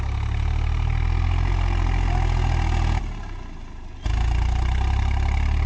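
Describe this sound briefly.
Diesel tractor engine running loudly and steadily, the sound changing abruptly several times where one stretch of footage cuts to the next.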